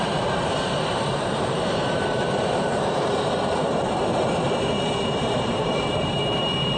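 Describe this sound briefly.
Twin Pratt & Whitney F119 turbofan engines of an F-22A Raptor at taxi power.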